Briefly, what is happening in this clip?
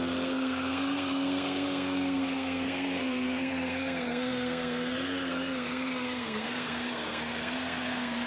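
Pro stock diesel pulling truck, a Dodge Ram with a Cummins inline-six diesel, running flat out under heavy load as it drags the weight sled. It makes a steady drone with a high whistle over it, and its pitch creeps up and wavers slightly as it goes down the track.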